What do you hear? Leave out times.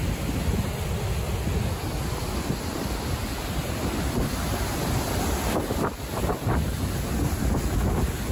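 Large waterfall in heavy flow, a steady loud rush of churning water, with wind buffeting the microphone.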